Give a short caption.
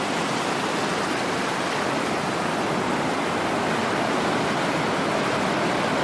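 Ocean surf: a steady, even rush of breaking waves, with no single wave crash standing out.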